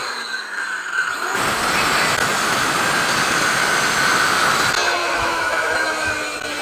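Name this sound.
power tools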